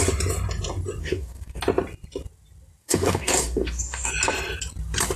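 Small metal parts clinking and rattling as an alligator clip is set on an alternator voltage regulator and a spool of solder is picked up, with scattered sharp clicks over a low hum. Everything drops out briefly about two seconds in.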